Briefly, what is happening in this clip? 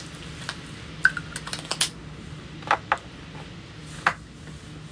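Scattered light clicks and taps, about a dozen spread irregularly, over a steady low hum of room noise.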